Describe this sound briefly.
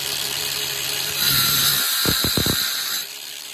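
Angle grinder with a cutting disc running steadily and slicing into a wheel bearing's inner race, which is pressed onto a steel rear hub, to split it off.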